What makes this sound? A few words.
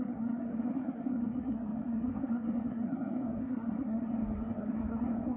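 jet airliner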